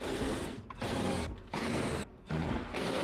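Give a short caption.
Cordless impact driver running in about five short bursts, backing out the T25 bolts under a car's front bumper.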